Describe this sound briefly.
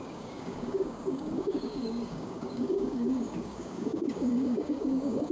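Wood pigeons cooing in repeated low, soft phrases, with faint chirps of small birds behind.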